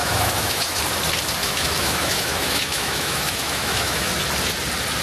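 Heavy rain falling hard and steady in a downpour.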